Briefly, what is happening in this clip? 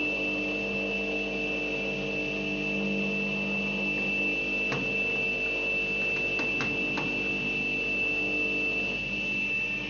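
Wet tile saw switched on.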